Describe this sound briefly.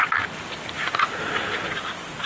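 Small hard-plastic toy accessory being handled and turned over in the fingers: faint scattered clicks and taps.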